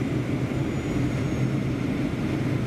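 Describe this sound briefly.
Steady cabin noise inside a Boeing 737-800 airliner during its descent: the drone of the CFM56 jet engines and the rush of airflow, heavy and low, with a steady low hum.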